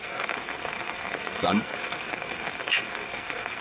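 Steady heavy rain falling in a summer thunderstorm, with one sharp tap about three seconds in.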